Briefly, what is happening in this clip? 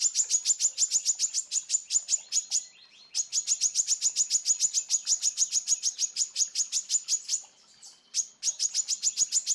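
Female brown-throated sunbird (kolibri kelapa) singing long, rapid runs of sharp, high chirping notes in close succession.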